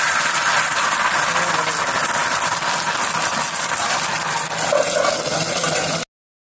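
Thin rice batter sizzling on a hot cast-iron griddle pan, a steady hiss that slowly fades as the crepe sets. About four and a half seconds in, a metal lid is set down over the pan, and the sound cuts out for half a second just after.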